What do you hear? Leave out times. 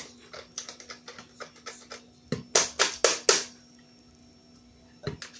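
Electric hand mixer's beaters tapped and knocked against a glass mixing bowl to shake off whipped egg white: scattered light clicks.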